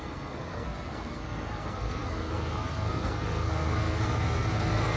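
Street traffic: a motor vehicle's engine hum, growing louder through the second half.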